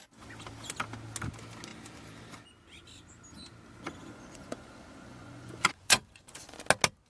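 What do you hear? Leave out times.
Clicks, knocks and rattles of a BMW E39's plastic dashboard trim, glove box and wiring connector being handled and fitted back into place by hand.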